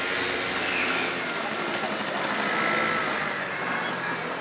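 Small motor scooter engines running, their pitch shifting a little as they ride, with faint distant voices.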